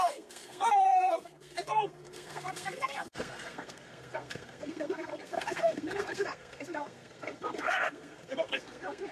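Indistinct voices talking and calling out, with a high drawn-out call about half a second in and a faint steady low hum underneath.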